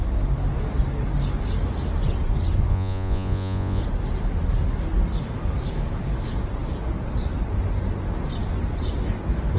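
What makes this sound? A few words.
bird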